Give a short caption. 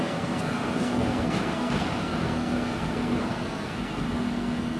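CP Series 2600 electric locomotive running light and moving off, with a steady electric hum that slowly fades as it draws away.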